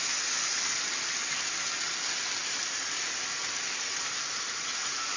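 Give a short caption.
Several Märklin H0 model trains running at once on metal M-track: a steady rolling hiss and rattle of small metal wheels on the stamped-steel track, with the whir of the AC locomotive motors, swelling a little now and then as trains pass close.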